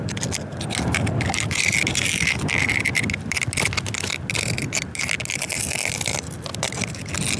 The concrete man, Romney Marsh, UK - The concrete man
The concrete man arrived about 20 years ago. Who made him and left him here is unknown and remains a mystery. He lies facedown in the desolate grey shingle, patches of organge lichen on his back and dark moss growing down his spine and under his arm.
England, United Kingdom